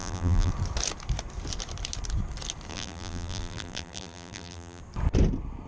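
Plastic bait bags crinkling and rustling as hands dig through a backpack of soft-plastic lures: an irregular run of small crackles and clicks. A single loud thump comes near the end.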